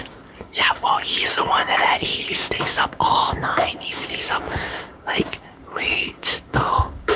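A person whispering, starting about half a second in and running in short phrases with brief pauses.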